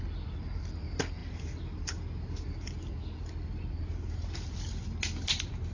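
A few faint clicks, then two sharp snaps close together near the end, like dry twigs cracking underfoot.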